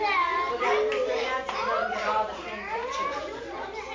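A group of young children's high voices talking and calling out at once, overlapping so that no single speaker stands out.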